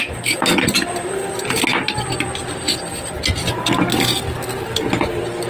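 A small hammer tapping a new bushing into a washing-machine motor's metal end housing to seat it: about half a dozen sharp metallic knocks, irregularly spaced.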